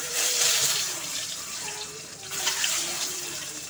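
Boiled eggs sizzling in hot oil in a kadai, a sudden loud hiss that flares again about two and a half seconds in as more eggs go into the oil.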